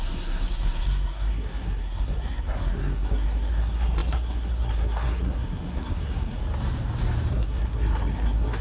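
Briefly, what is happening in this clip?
Heard from on board a double-decker bus: a steady low rumble of the bus's diesel engine and road noise as it pulls away and drives along.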